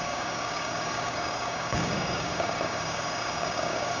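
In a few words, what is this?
ventilation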